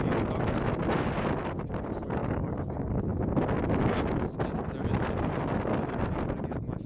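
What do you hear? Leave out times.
Wind buffeting the camera's built-in microphone: a loud, gusty rumbling noise that rises and falls throughout.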